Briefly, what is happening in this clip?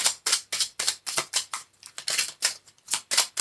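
A deck of Kipper fortune-telling cards being overhand-shuffled by hand.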